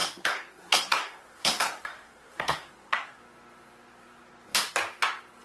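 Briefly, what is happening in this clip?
Air hockey mallets hitting a plastic puck that clacks off the table's rails: quick irregular clacks in rallies.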